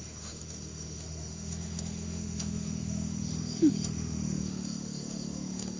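Crickets keep up a steady high drone while fried breadfruit chips are chewed with faint crunches close by. A low hum swells in the middle and then eases off.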